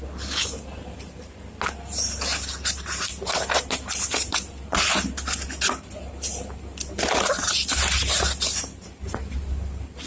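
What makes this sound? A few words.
paper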